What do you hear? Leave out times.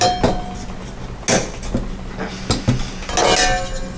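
Metal camping cookware clanking and scraping as it is nested together: a frying pan set upside down onto a pot and the lid fitted on top.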